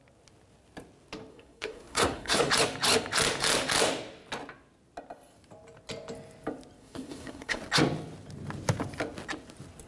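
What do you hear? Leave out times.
Socket ratchet clicking in repeated bursts of rapid ticks, with short pauses between, as the wheel bearing hub's mounting bolts are run in and snugged up.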